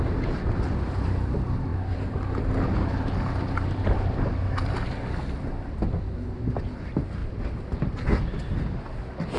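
Steady low rumble and hum of a fishing boat's engine, with wind buffeting the microphone and waves washing against the hull. Scattered small clicks and knocks of tackle and handling run through it, with one sharp knock near the end.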